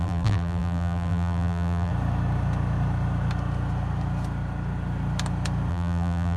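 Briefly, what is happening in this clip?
Portable generator running steadily with a low, even hum, with a few faint clicks scattered through.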